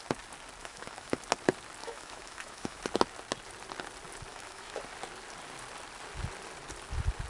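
Steady rain with single drops striking close by as sharp, irregular taps, the loudest about halfway through. A few low thumps near the end.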